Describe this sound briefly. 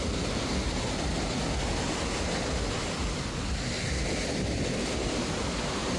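Small waves washing up onto a sandy beach.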